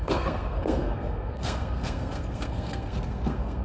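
Tennis balls hit by racket and bouncing on an indoor hard court, a few sharp knocks over light shuffling footsteps. Just before the end comes a loud racket strike as a jumping two-handed backhand (jackknife) is hit.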